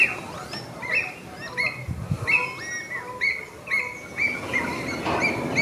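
Several wetland birds calling at once: many short whistled notes that rise and fall, overlapping in a steady chatter.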